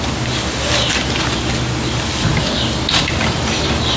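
Drizzly cloud slime being stretched and let fall, giving a few faint, sharp crackling clicks spread out over a light hiss.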